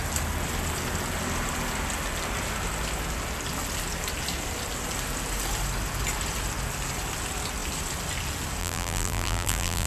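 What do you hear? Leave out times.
Pork belly frying in oil in a wok.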